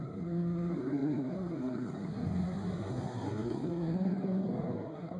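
Stock car V8 engine running at idle, its pitch rising and falling as the throttle is blipped.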